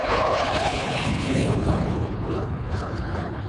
Fighter Jet 5
Celebrations took place in İzmit yesterday (on 25 June) on the 101st anniversary of its liberation during our war of independence against occupying forces. I recorded this fighter jet during its flight with TW Recorder on my iPhone SE 2nd Generation and then extracted some sections where not much except the plane itself was heard.
aeroplane, aircraft, airplane, F-16, F16, fighter, fighter-jet, flight, fly, flyby, flying, jet, military, plane, warplane